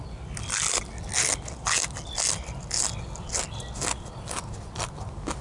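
Crisp crunching of raw green vegetable being bitten and chewed close to a clip-on microphone, about two crunches a second, loudest in the first half and fainter after.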